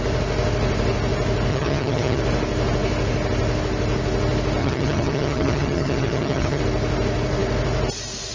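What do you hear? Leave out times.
Quincy QR 325 electric air compressor running steadily while filling its tank, its air intake fitted with a muffler.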